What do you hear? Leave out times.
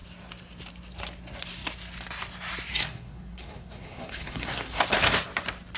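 Printed paper sheets being handled and flipped over, rustling and crinkling.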